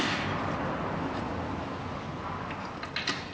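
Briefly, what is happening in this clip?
Sharp metal knocks and clanks from hand work on a car's front suspension as the steering knuckle and its bolts are fitted to the strut.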